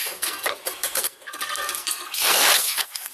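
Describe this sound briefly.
Air plasma cutter cutting through steel plate.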